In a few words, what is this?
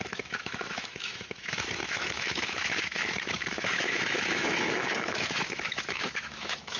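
footsteps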